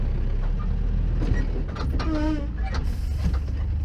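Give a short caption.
Zetor 7745 tractor's four-cylinder diesel engine running steadily, heard from inside the cab.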